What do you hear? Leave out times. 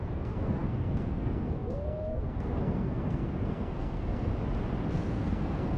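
Steady wind rushing over the camera's microphone during a tandem parachute descent under the open canopy.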